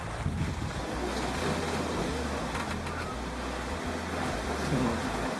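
Steady rushing hiss of water and wind around a sailing catamaran under way in a choppy sea, over a low steady hum.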